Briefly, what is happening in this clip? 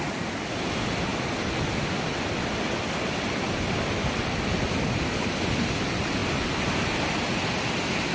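Muddy floodwater rushing in a torrent over rocks down a gully, a steady, even rush of water.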